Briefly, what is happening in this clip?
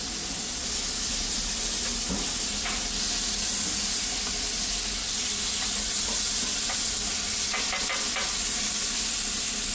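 Egg crepe batter and diced meat sizzling steadily on a flat-top steel griddle. A metal scraper clicks and scrapes against the plate in several brief flurries.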